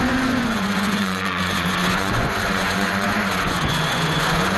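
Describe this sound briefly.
SK450 quadcopter's four brushless motors and propellers buzzing, heard close up from the camera on its frame.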